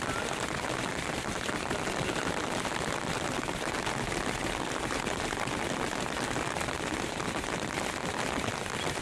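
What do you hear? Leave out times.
Steady rain, a dense patter of drops falling on the river.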